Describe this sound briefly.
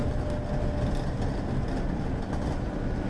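Scania DC9 five-cylinder diesel engine of a Scania K280UD bus pulling up a slope under heavy throttle, heard from inside the passenger cabin.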